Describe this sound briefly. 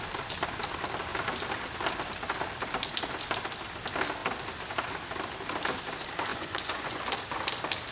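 Heavy rain pouring down.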